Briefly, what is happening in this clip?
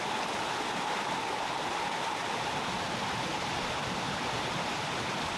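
Water rushing steadily over rocks in a fast stream, an even unbroken rushing noise.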